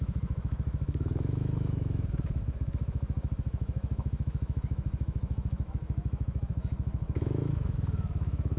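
Motorcycle engine running with an even, fast pulsing beat, swelling a little in places.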